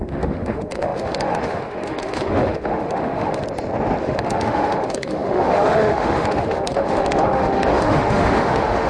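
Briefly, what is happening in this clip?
Heavy wind buffeting the microphone of a helmet camera on a mountain bike descending a wet, muddy trail in a storm, with many small clicks and rattles from the bike over the rough ground.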